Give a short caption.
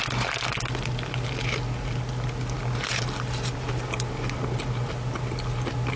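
A person biting into a chicken burger and chewing.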